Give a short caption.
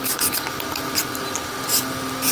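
A valve being hand-lapped into a cast-iron Yanmar YM240 cylinder head.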